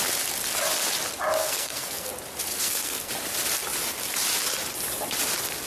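Hunting dogs barking faintly, a couple of short barks about half a second in, over a steady rushing hiss.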